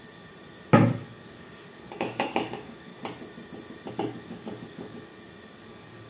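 A plastic mixing bowl set down on a table with one sharp knock, the loudest sound, about a second in. Then a run of lighter taps and scrapes as a silicone spatula works thick pancake batter through a plastic funnel into a bottle.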